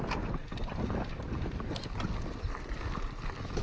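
Wind rushing over the microphone of a handlebar-mounted camera on a cross-country mountain bike riding over rough grass and dirt, with tyre noise and frequent clicks and rattles from the bike over the bumps.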